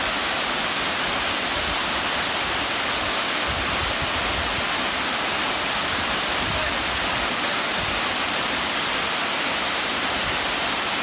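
Small waterfall pouring over rocks: a steady, even rush of falling water.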